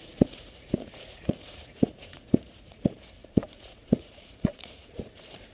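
Footsteps walking at an even pace on grass, a dull thud about twice a second.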